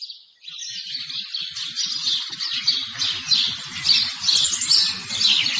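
Songbirds chirping, many quick overlapping calls that fade in about half a second in and grow louder, with a faint low rumble beneath.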